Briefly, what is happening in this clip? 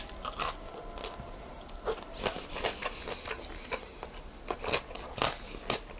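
Close-miked chewing and biting as a man eats string bean adobo and rice by hand: wet mouth sounds broken by frequent irregular sharp clicks and crunches.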